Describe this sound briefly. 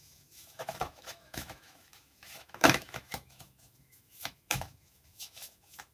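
A deck of large divination cards shuffled by hand, overhand.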